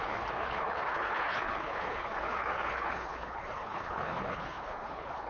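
Heavy construction machinery running with a steady, noisy rumble that swells louder twice, about half a second in and again around two and a half seconds in.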